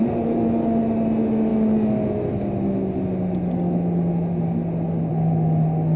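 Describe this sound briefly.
Honda Civic Type R's four-cylinder engine heard from inside the cabin, driven hard on track.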